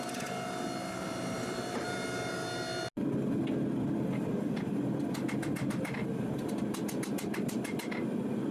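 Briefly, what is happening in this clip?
A hydraulic forging press's motor and pump running with a steady whine while hot steel is worked between its dies.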